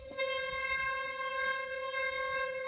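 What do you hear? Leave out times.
Traditional Brazilian wooden ox cart (carro de boi) singing as it rolls: the turning wooden axle rubbing in its wooden bearing blocks gives a loud, steady, horn-like whine at one pitch. It holds almost unbroken.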